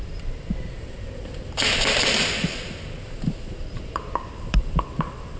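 A rush of hiss lasting about a second, then a scatter of about six sharp clicks over a second, typical of airsoft guns firing and BBs striking hard surfaces.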